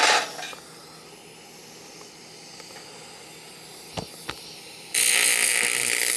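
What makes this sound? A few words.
welding arc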